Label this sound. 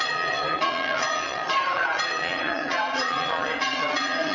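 church bell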